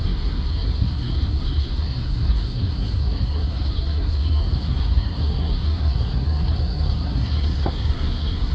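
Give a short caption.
Night insects chirping: an evenly repeating pulsed chirp over a continuous high trill, with a steady low rumble underneath.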